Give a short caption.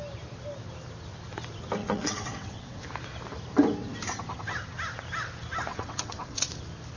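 Birds calling outdoors, a few harsh caw-like calls among short higher calls, over a steady low background hum, with several sharp clicks and knocks.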